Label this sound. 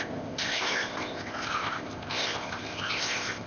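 spatula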